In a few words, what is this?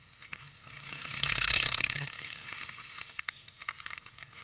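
wind noise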